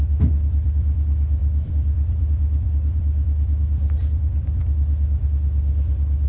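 Car engine idling, heard from inside the cabin as a steady low rumble with a slight even pulse. A faint click or two sits over it.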